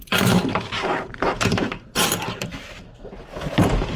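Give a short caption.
A package being torn open and its packaging handled: several short ripping and rustling noises.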